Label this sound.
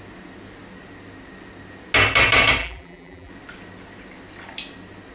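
spoon and pan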